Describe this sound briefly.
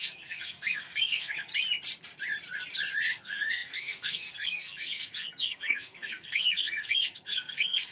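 Cockatiels chirping in a steady stream of short, high calls.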